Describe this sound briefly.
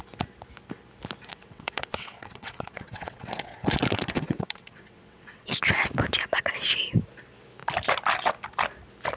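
Close-miked ASMR sounds: clusters of quick, crisp clicks and crackles, with soft whispering between them.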